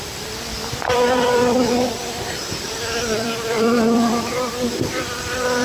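Honeybees buzzing faintly close by, the buzz coming and going in short spells. A sharp click just after the start and another about a second in.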